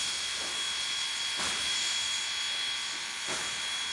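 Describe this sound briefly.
Steam train running.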